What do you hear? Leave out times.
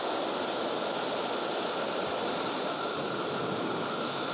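Pressure washer spraying a high-pressure jet of water onto the dirty coil and casing of a split air-conditioner indoor unit, a loud, steady hiss.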